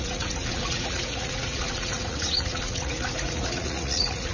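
Water trickling steadily in a koi pond.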